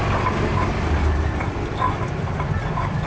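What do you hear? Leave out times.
Steady low rumble of engine traffic, with the scrape of a pestle grinding sambal in a cobek mortar.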